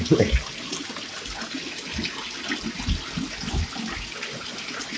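Water running and splashing in a bathtub while a soapy puppy is washed, a steady hiss with a few soft bumps.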